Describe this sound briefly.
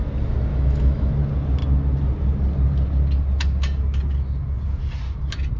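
Steady low rumble of a running engine.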